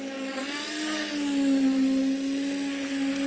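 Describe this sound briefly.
Handheld concrete poker vibrator running with a steady high-pitched hum.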